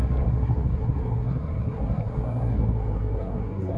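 Scania K320IB bus heard from inside its cabin on the move: a heavy low engine and road rumble that eases about a second in, with a drivetrain whine that falls slowly in pitch.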